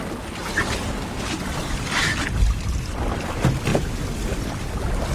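Strong wind buffeting the microphone over the wash of a rough, choppy sea around a fishing boat, rising and falling in gusts.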